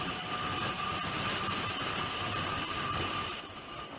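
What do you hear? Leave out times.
Motor scooter engine running as the scooter pulls away and picks up speed.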